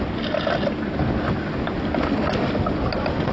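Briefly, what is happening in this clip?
Deck sounds aboard a Farr 30 racing sailboat under way: a steady rush of wind and water with scattered sharp clicks and knocks from deck gear.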